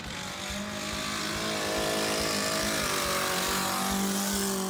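Vintage hot rod's engine running hard under power as the car slides past through a dirt-track bend. It is joined by a loud hiss of loose sand and dirt spraying from the rear wheels, which builds about two seconds in and fades near the end.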